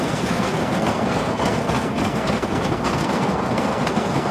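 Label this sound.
steam train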